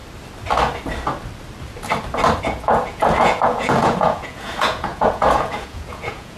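A dog nosing along a row of glass jars with metal lids, knocking and clinking them in a string of short, irregular taps that come thickest from about one and a half seconds in.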